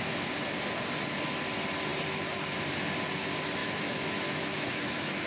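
Steady, loud drone of factory machinery around double-chamber vacuum packing machines, with a thin steady whine running through it.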